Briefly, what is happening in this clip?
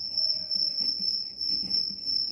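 A cricket chirping steadily.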